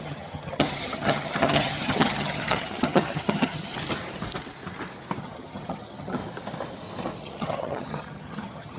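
Alpine slide sled clattering down its track, a rapid, irregular run of knocks and rattles, heaviest in the first few seconds and lighter after.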